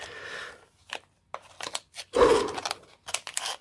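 Foil wrapper of a sealed trading-card pack crinkling as it is picked up and handled, with a few light taps and clicks in between; the loudest crinkle comes a little past halfway.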